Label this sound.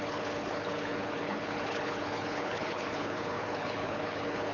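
diesel engine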